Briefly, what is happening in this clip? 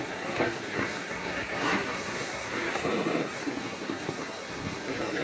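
Skis or a snowboard sliding and scraping over packed snow.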